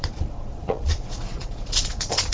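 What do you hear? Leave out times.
Foil trading-card pack wrapper being handled, with a few light clicks of cards and pack.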